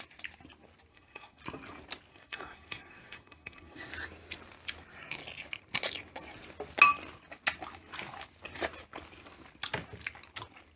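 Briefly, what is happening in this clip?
Close-up eating sounds of a shrimp and crab seafood boil: chewing, biting and crunching, with many short clicks and cracks throughout.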